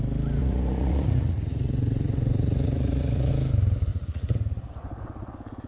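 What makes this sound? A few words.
motorcycle engine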